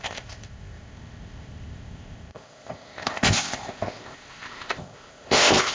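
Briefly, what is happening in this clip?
A car tyre rolling over and crushing things on asphalt.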